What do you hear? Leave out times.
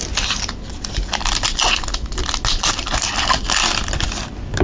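Foil trading-card pack wrappers being torn open and crinkled by hand, in short, irregular crackling rustles.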